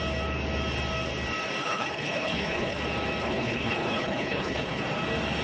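Parked Airbus jet airliner running on the ramp: a steady high whine over a continuous rush of noise, unchanging throughout.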